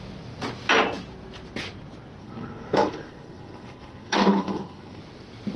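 Four sharp knocks of objects being handled in a small room, each with a brief ring. The loudest come about a second in and again a little after four seconds in.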